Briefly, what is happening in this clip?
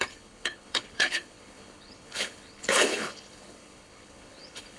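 Hard objects clinking and knocking against each other in irregular runs of sharp strikes, with a few short scrapes in between, as in handwork with tools or hard materials.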